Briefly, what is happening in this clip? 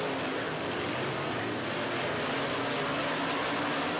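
Dirt modified race car engines running hard at racing speed, their pitch rising and falling.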